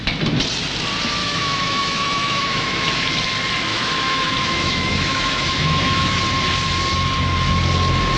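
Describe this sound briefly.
Printing-plate machinery running.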